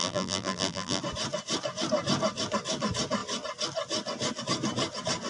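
A solid lump of pot-baked salt being grated on a hand grater, in quick, even rasping strokes, several a second, as it is ground down to powder.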